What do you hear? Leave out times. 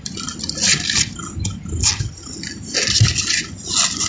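Newborn kittens suckling at their mother cat: soft irregular wet smacking, clicking and rustling of fur, with no meowing.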